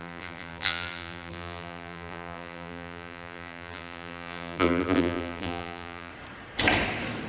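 Metal parts of a motorcycle wheel-balancer adapter clinking and clanking as it is handled and fitted: two sharp ringing clinks about half a second in, then two heavier clanks, about four and a half and about six and a half seconds in.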